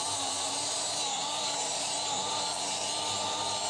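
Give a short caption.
Small handheld grinder with an abrasive disc grinding down a weld on a steel track frame.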